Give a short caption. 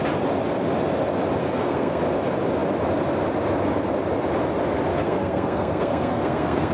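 Electric commuter train crossing a steel truss railway bridge: a steady, loud running noise of the wheels on the rails and the steel span.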